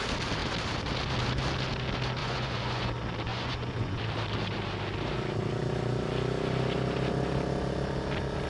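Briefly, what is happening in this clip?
Motorcycle engine running at road speed under heavy wind rush on the microphone, its note rising a few times as the bike pulls through the revs.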